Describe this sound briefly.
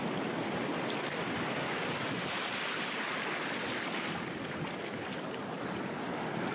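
Shallow surf washing around at the water's edge.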